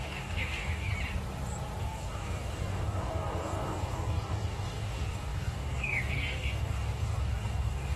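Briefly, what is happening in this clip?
Outdoor ambience of a steady low rumble with faint bird chirps.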